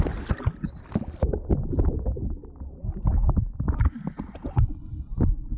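River water splashing around an inflatable raft as a hand and paddle dip in, loudest in the first second and a half, followed by a string of knocks and bumps from the paddle and rubber raft tubes jostling against the camera.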